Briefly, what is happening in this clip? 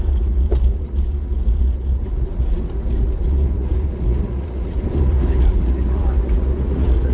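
Steady low rumble of wind and road noise on a bicycle-mounted GoPro's microphone while riding along a paved street.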